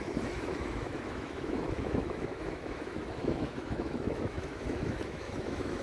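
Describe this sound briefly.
Road traffic passing: cars and a double-decker bus driving by on a wet road, a steady noise with low rumble and a few louder swells as vehicles go past.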